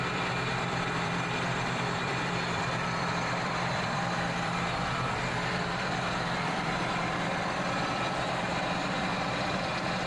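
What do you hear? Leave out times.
Kearney & Trecker horizontal milling machine running, with two side-milling cutters on the arbor climb-milling both sides of a cast iron plate at once.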